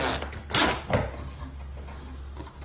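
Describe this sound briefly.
Cordless driver driving wood screws through a wooden strip into plywood, in short runs with pauses.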